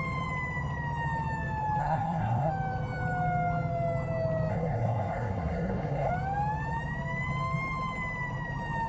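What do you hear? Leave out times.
Federal Q2B mechanical siren on a fire engine, repeatedly wound up and left to coast down in slow rising and falling wails.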